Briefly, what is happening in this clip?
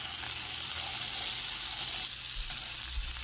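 Filet mignon steaks sizzling in hot fat with garlic in a cast iron pan while a spoon bastes them.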